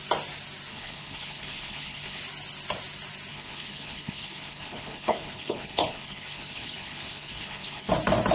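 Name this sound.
frying food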